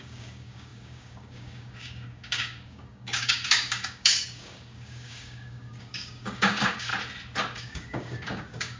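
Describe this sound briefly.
Scattered light knocks and clatters of vertical-blind hardware and a metal step stool being handled.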